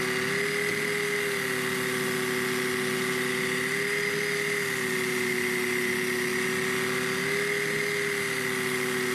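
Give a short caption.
Work Sharp Ken Onion Elite belt sharpener running steadily on its medium-grit belt while a knife blade is drawn across it for sharpening passes. It is switched on just as the sound begins.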